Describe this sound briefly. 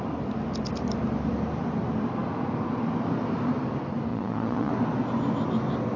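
A hand ratchet clicks in several short spells as the rocker rail bolts on a cylinder head are snugged down. Under it runs a steady rumble of road traffic.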